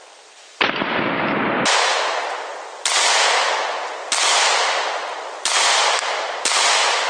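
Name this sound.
pistol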